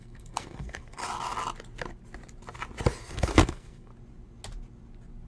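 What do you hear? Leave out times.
A cardboard trading-card box being opened and its foil-wrapped packs handled: irregular crinkling and rustling with scattered sharp clicks and taps.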